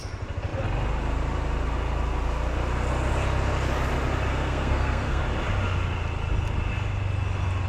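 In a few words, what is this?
traffic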